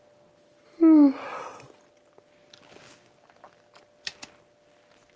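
A man's exaggerated groaning sigh that falls in pitch, about half a second in, followed by faint rustling and a few sharp clicks.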